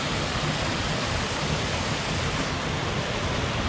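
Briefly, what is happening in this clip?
Small forest waterfall cascades pouring into a pool.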